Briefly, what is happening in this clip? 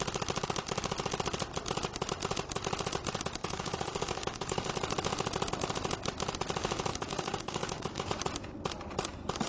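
Racegun Halfblock Autococker paintball marker firing very fast, in long unbroken strings of shots.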